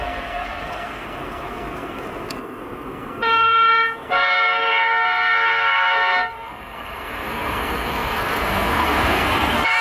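An InterCity 225 express (Class 91 locomotive with Mark 4 coaches) sounds its horn on the approach, a short toot and then a longer two-tone blast of about two seconds. Afterwards the rumble of the oncoming train grows louder, and the horn sounds again right at the end.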